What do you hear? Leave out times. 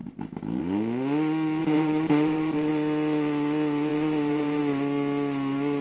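Portable fire pump engine running at low revs.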